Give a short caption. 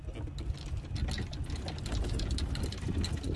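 Golf cart running across the fairway.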